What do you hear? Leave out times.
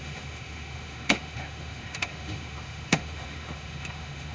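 Hands working hoses and wiring around a car's throttle body.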